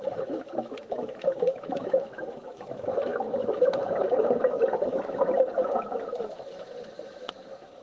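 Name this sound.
scuba bubbles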